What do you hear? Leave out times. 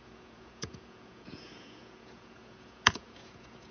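Laptop being operated.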